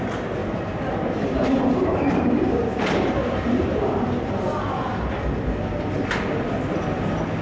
Torbogen, Salzburg, Österreich - In einem Torbogen
Eine Touristengruppe kommt vorbei und lauscht einer Reiseleiterin.